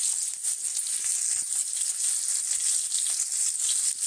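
Chopped onion frying in hot oil in a kadhai: a steady crackling sizzle with fine spitting ticks. A couple of dull knocks come near the end.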